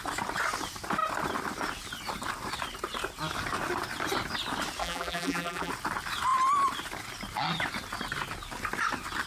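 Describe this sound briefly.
Mixed flock of ducks, geese and chickens dabbling at a metal pan, a busy patter of bills clicking and splashing, with chicken clucks throughout.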